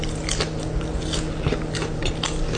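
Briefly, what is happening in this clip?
Eating sounds: biting and chewing a sauce-glazed chicken tender dipped in ranch, many small mouth clicks over a steady low hum.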